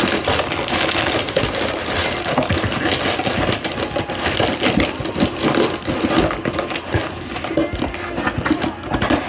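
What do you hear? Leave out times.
Packaging crinkling and rustling as it is handled and pulled apart, with many small clicks and taps throughout.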